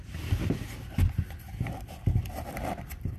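A small cardboard jewelry gift box being handled and its lid worked open: scattered light knocks, taps and rubbing of cardboard and fingers against a table, with a sharper knock about a second in.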